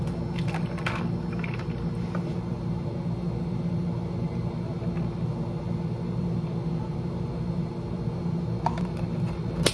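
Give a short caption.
Iced drinks being made in plastic cups: liquid pouring over ice, with clinks and knocks of ice and cups half a dozen times.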